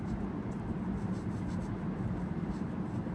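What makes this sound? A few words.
marker pen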